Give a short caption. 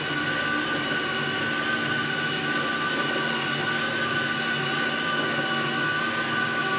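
Motors of an Arduino-driven toy CT scanner running: the stepper motor that slides the table and the small motor that turns the ring.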